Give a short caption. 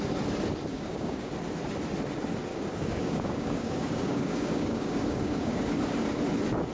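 Steam-hauled passenger train running along the line, heard from an open carriage window: the carriage wheels run steadily on the rails, with wind at the window.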